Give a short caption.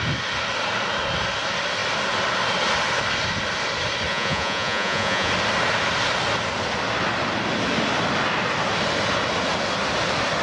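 Air Canada Boeing 777-300ER's twin GE90 turbofans running as the airliner taxis, a steady high whine over a broad rumble.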